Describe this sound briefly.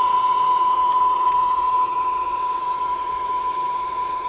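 CRE8900 CB radio's receiver sounding a steady test tone over a bed of hiss. It is demodulating a weak AM test signal, about 0.75 microvolt and 30% modulation, from an IFR 500 service monitor.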